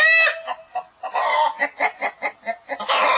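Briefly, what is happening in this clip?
A domestic hen clucking.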